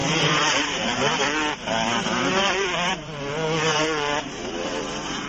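Several motocross bike engines revving as they race over the track, a high buzzing whose pitch rises and falls with the throttle.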